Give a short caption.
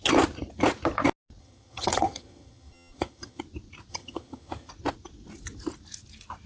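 A person eating: chewing and crunching food in uneven bursts of small crackling clicks.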